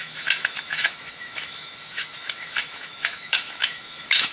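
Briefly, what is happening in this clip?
Scattered small plastic clicks and taps as the spring-loaded release latch is pressed and fitted back into a Makita 18 V battery's plastic case.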